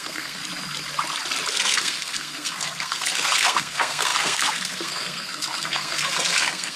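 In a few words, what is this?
water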